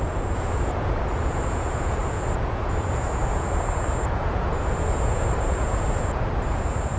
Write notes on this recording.
Casuarinaceae, The sound of the wind moving the leaves, Sound of the waves, Zoom H6 M/S